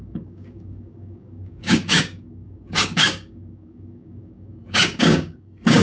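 Cordless impact driver driving wood screws into stacked boards in short trigger pulses: four pairs of brief bursts, the last two pairs loudest.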